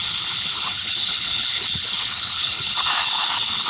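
Aerosol carburetor cleaner spraying in one long, steady hiss through the carburetor's fuel passages to flush out dirt and debris.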